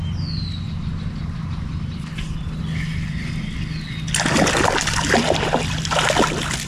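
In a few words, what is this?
water splash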